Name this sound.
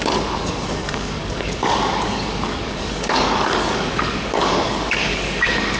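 tennis ball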